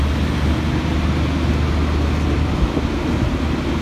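Mobile crane's engine running with a steady low rumble while it lifts a heavy load.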